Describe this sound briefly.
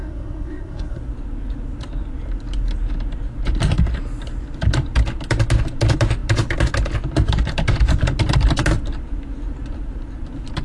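Typing on a computer keyboard: quick runs of keystrokes.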